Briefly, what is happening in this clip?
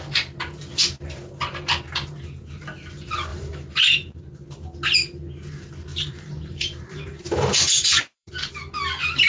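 Budgerigars chirping in scattered short calls.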